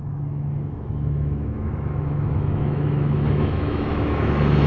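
Lockheed P-38 Lightning's twin Allison V-12 engines droning steadily in flight, growing gradually louder.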